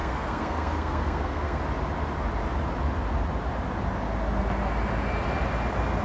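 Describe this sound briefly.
City buses running and passing close by in street traffic, diesel engine rumble mixed with tyre and road noise.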